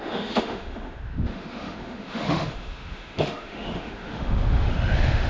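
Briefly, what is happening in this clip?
Electric RC monster trucks driving on loose dirt and gravel: motor whine and tyre crunch, with several sharp clatters from the trucks landing and hitting the ground.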